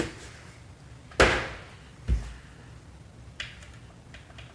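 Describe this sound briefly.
Countertop blender blending milk, banana and Oreos. A few scattered knocks come first.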